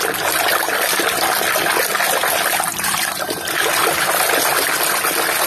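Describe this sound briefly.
A hand sloshing and swishing muddy water in a basin, with many small knocks and clicks as plastic toy vehicles are stirred and bump together under the water.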